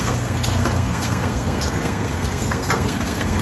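Rain falling: a steady hiss with a few sharper ticks of drops scattered through it.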